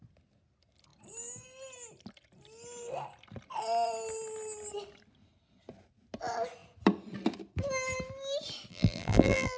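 A girl's voice making drawn-out moaning, retching noises for a doll pretending to throw up, several separate sounds with short pauses between them. A brief rough noise comes about nine seconds in.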